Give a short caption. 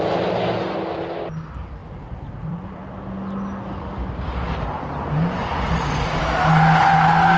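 Turbocharged four-cylinder hot-hatch engines revving and holding high revs while the cars drift, with tyres skidding.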